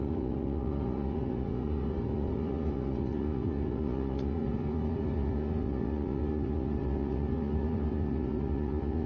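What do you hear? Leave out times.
Steady jet engine drone inside an Airbus A320's cabin: a low rumble with several steady hum tones over it.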